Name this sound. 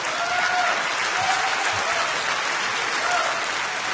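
applause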